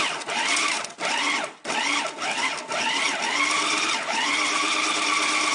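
Hamilton Beach food processor pulsing a thick cream cheese and corned beef mixture: the motor runs in bursts, each starting with a rising whine as it spins up. Two short bursts come first, then one held for about four seconds, and another starts right at the end.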